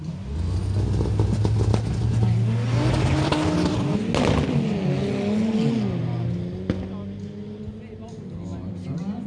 Soundscapes > Other
Wildcards Drag Race 2025
Left: DPA 4055 Kick-Drum Microphone Right: AUDIX D6 Portable audio recorder: Sound Devices MixPre-6 II Sounds like a gunshot, but it is actually from the same race event, where cars make this kind of noise when pushed to the limit for better acceleration. Only minimal processing applied: Reaper: Item -> Item processing -> Explode multichannel audio or MIDI to new one-channel items Pro Tools: REQ 2; Pro-Q 4; L2; Free Pan; Free Meter Wildcards Drag Race, which took place on August 17, 2025, in Estonia, on the grounds of the former military airfield in Klitsi. I carried out several tests with different microphones and various setups. This particular clip was made using one specific configuration.
Race, Drag